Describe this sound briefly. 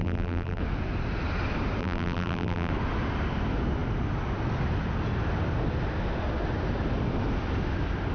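City street ambience: a steady rumble of traffic, with vehicles swelling louder as they pass now and then.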